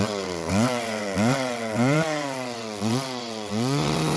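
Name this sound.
chainsaw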